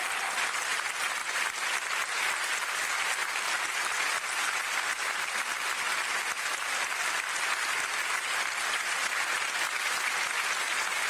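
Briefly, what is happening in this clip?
A large theatre audience applauding, a dense, steady ovation that does not let up, given as the singer takes his bows.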